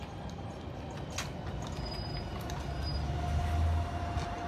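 LiAZ-4292 city bus drawing up to a stop, its engine running with a low rumble that swells about three seconds in. A single click comes about a second in, and a steady whine joins about two and a half seconds in.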